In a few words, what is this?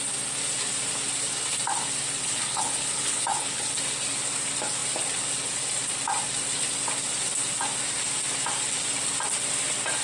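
frying food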